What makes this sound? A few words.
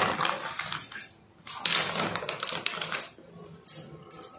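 plastic packet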